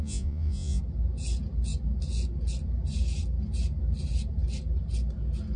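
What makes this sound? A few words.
safety razor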